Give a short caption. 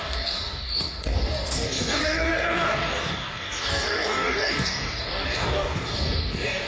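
Volleyball rally in a large, echoing sports hall: sharp thuds of the ball being hit.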